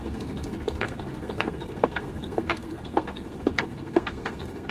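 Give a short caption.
A river barge's engine running steadily.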